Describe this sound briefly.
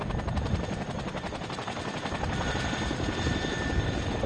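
Two CH-47 Chinook tandem-rotor helicopters, one turning its rotors on the ground and one hovering close by.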